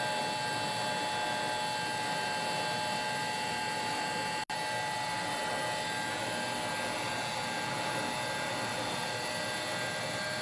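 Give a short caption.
Epilog Fusion M2 laser cutter running as it cuts a face-shield headband from Forex PVC foam sheet: a steady whirring rush from the machine and its fume-extraction blower, with several steady whining tones.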